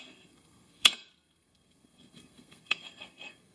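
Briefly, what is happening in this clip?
Steel knife and fork clinking and scraping on a ceramic plate while cutting tri-tip steak, with close-miked chewing between the strokes.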